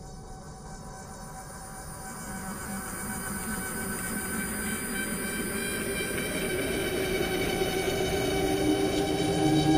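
A soundtrack drone of many layered, held tones over a low rumble, swelling steadily louder.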